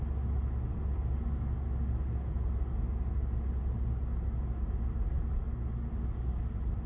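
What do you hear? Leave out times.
A car driving at steady speed on a country road, heard from inside the cabin: an even, low rumble of engine and tyre noise.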